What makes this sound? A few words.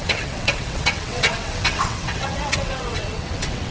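spatula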